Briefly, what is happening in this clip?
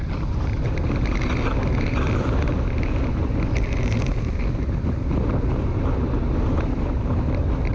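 Wind buffeting the microphone of a bicycle-mounted GoPro while riding at speed: a loud, steady rumble.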